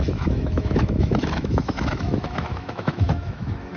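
Hoofbeats of a horse cantering on a sand arena surface: a run of short, irregular thuds.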